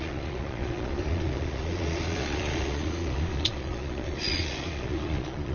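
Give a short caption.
Tractor-trailer truck driving, its diesel engine and drivetrain giving a steady low rumble.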